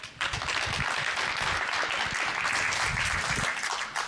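Audience applauding, many hands clapping together, starting about half a second in and thinning near the end.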